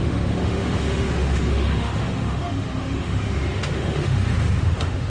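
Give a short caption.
A steady low engine hum, with indistinct voices and a few sharp metallic clicks.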